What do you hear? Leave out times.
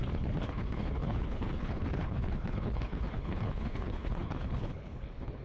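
Cadillac Gage V-100 armoured car driving.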